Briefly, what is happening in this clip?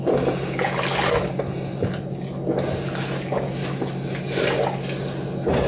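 Clear plastic nebuliser masks being washed by hand in a sink of soapy water: scattered splashes and the rub and knock of plastic.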